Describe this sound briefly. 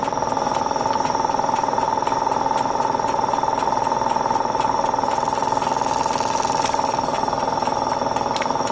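Quadcopter brushless motor of a DIY spin coater running at about 1,000 RPM, a steady, even whine.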